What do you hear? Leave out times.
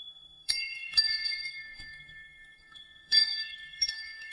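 Wind chimes ringing, a few tones at a time and left to ring out.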